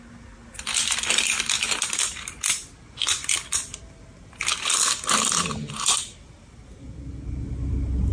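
Push pins, paper clips and binder clips rattling and clinking inside a stack of clear plastic containers as it is handled, in several short bursts of clicks. A low rumble comes in near the end.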